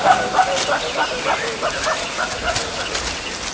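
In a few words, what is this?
baboon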